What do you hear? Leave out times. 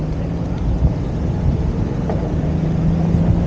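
Wind rumbling on the camera's microphone while riding a OneWheel.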